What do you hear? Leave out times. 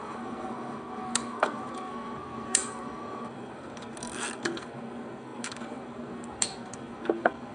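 Nylon cable ties being ratcheted tight and snipped with diagonal cutters while wires are handled in an aluminium amplifier chassis: a scattering of sharp, irregular clicks and snaps.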